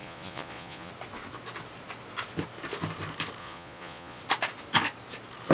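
Vinyl electrical tape being pulled off the roll and wrapped around a plastic bottle: small crackles, scratches and taps, with a few louder short crackles in the last second and a half, the loudest about five and a half seconds in.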